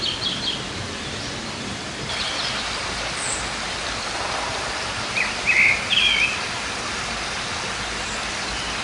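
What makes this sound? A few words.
birds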